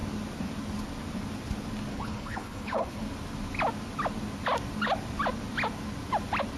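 Baby chinchilla peeping while dozing off: about a dozen short squeaks, each falling sharply in pitch, coming in a loose run from about one and a half seconds in.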